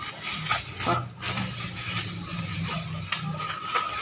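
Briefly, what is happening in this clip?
Thin plastic shopping bag rustling and crinkling in irregular bursts as hands open it and take produce out.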